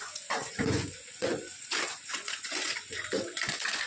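Onions and ginger-garlic-chilli paste frying in mustard oil in a kadhai, crackling with irregular pops over a faint hiss.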